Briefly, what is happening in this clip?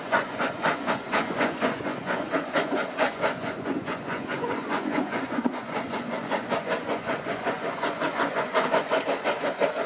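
Steam locomotive pulling away with a train.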